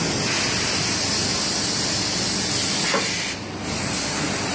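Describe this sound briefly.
Loud, steady machinery noise of a cookware production line: a continuous hiss over a low hum, the hiss swelling and easing off a few times.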